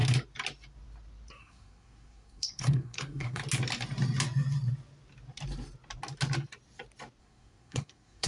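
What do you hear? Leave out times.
A plastic Zoids Iron Kong model being handled: its parts click and rattle in irregular bursts, with short quiet gaps between.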